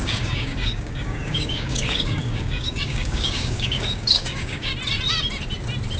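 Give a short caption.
A caged flock of small finches, Bengalese (society) finches and spice finches, chirping and twittering continuously in many short high calls, with brief wing flutters.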